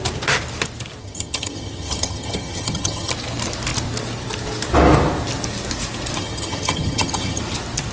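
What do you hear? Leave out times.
Keys on a Lenovo ThinkPad T430 laptop keyboard clicking in irregular bursts as it is typed on.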